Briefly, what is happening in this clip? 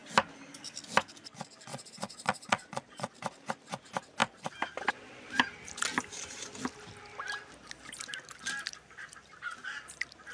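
Food preparation on a wooden chopping board: a cleaver knocking and scraping as it cuts and skins pieces of shark, with hands rubbing wet fish in a metal bowl.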